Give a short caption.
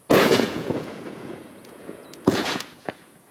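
The Chief, a 500-gram consumer firework cake, firing shot after shot: about a dozen sharp bangs, each trailing off in a long echo.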